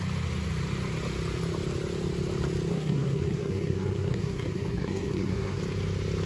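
Vehicle engines running as a small MPV climbs an unpaved road toward the microphone, with motorcycles behind it. The steady engine note rises slightly in pitch through the second half.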